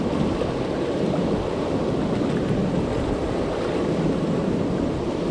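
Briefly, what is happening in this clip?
Steady rushing of river water pouring over a low dam and churning in the turbulent water below it.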